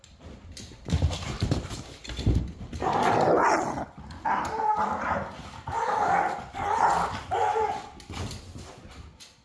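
Two dogs play-fighting, barking and giving drawn-out calls from about three to eight seconds in, after a couple of low thumps near the start.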